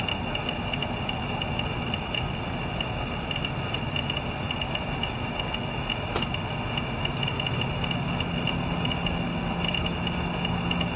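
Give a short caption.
Steady high-pitched insect chorus, like crickets trilling without pause, over a low background hiss.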